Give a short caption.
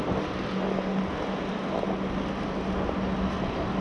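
Wind buffeting the microphone over the tyre and road noise of a road bicycle being ridden.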